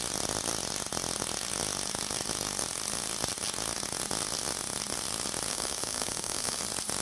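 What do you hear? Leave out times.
MIG welding arc laying a butt weld on eighth-inch mild steel.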